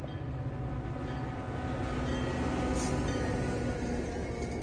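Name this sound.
passenger train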